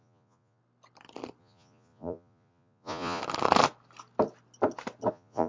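A deck of oracle cards being shuffled by hand: a few soft clicks, then a quick riffle of the cards about three seconds in, followed by several short sharp card snaps and taps.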